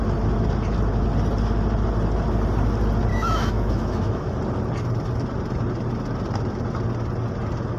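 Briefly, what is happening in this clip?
Vehicle engine and tyre noise heard from inside the cab while driving along a dirt road: a steady hum under a noisy rumble.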